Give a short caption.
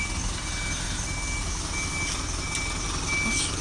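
A truck's reversing alarm beeping at an even pace over the low running of its engine.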